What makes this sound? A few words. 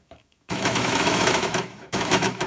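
serger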